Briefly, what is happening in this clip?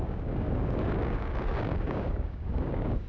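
Loud wind buffeting on a GoPro's microphone during a fast mountain-bike descent on a dirt trail, with frequent short knocks and rattles from the bike and tyres hitting bumps.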